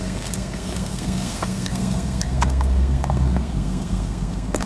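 Steady low hum inside a small truck's cab, swelling a little past the middle, with scattered light clicks from the gear lever and wiper stalk being handled.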